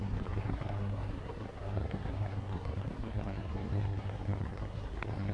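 Steady hiss with a low hum and a couple of faint clicks: the background noise of a silent film transfer with no recorded sound.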